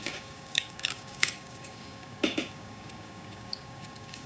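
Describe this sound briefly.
A few light clicks and taps from copper wire and small hand tools handled on a workbench.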